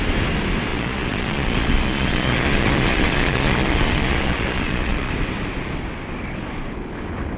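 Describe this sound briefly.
Wind noise from the airflow of a paraglider in flight buffeting the camera's microphone: a loud, steady rush that rises and falls in strength.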